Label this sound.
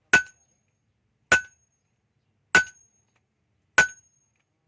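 hammer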